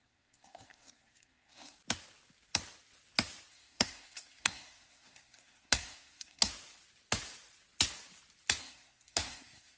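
Machete chopping into woody brush: about a dozen sharp strikes, roughly one and a half a second, starting about one and a half seconds in. Near the end the strikes give way to a brief rustle of leaves and twigs.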